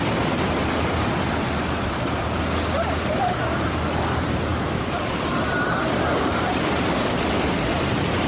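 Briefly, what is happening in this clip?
Surf breaking and washing up a sandy beach: a steady rush of waves, with faint distant voices now and then.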